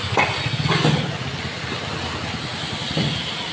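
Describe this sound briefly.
Tractor engine idling steadily, with a few sharp knocks or clatters.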